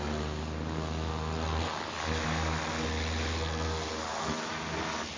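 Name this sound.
pressure washer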